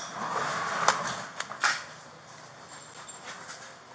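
Rustling and handling noise from gear rubbing close to a body-worn camera's microphone as the officer moves, with two sharp knocks, about a second in and just before two seconds. It quiets down after that.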